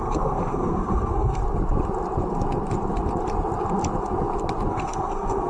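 Muffled underwater sound of water moving against a submerged camera, a steady low rush with frequent irregular clicks and knocks.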